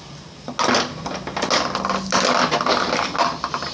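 Handling noise on a desk: three short bursts of rustling and clicking as paper and drawing tools are moved about.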